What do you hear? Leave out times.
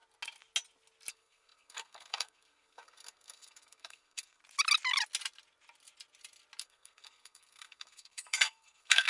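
Hand tools working bolts on a steel motorcycle scissor lift as a wheel chock is bolted on: scattered metal clicks and clinks, with several short squeaky runs of tool noise.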